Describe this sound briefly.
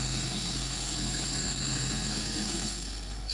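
Paasche AB Turbo airbrush's air turbine spinning up with a rising whine over the hiss of air.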